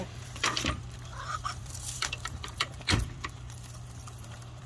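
Hens pecking at feed in a coop: a scattering of short, sharp clicks and taps, with one louder knock about three seconds in.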